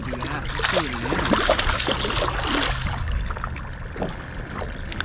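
Water sloshing and splashing around a kayak while a hooked shark is fought on the line. It sounds like a steady watery hiss scattered with small sharp splashes and ticks.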